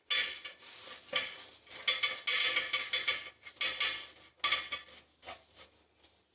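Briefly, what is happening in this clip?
Short metallic scrapes and clinks, repeated irregularly with brief pauses, as metal plumbing parts are handled and worked by hand.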